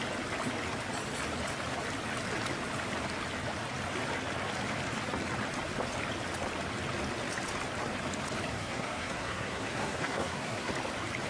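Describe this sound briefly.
Steak sizzling steadily on a fire-heated river stone, with a few sharp pops from the meat and fire.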